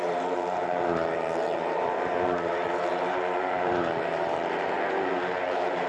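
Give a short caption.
Motorcycle engine running steadily, its pitch wavering slightly up and down as the throttle is eased, with no rider circling the wall.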